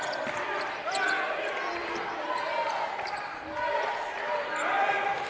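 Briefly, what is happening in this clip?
A basketball being dribbled on a hardwood gym floor, faint short bounces under scattered voices of players and spectators in the hall.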